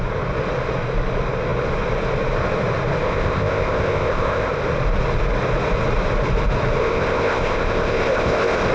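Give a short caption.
Wind rushing over the microphone of a camera on a moving bicycle, a steady roar-like hiss with irregular low buffets, mixed with the tyres rolling over the road.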